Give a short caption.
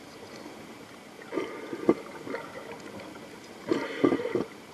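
Underwater sound picked up by a submerged camera.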